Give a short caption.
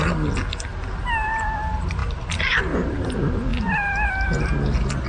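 Cats calling close up.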